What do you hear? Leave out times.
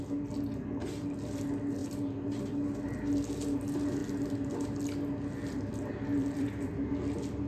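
Fingers kneading and mixing red spinach fry into rice on a plate: wet squishing with many small irregular clicks, over a steady low hum.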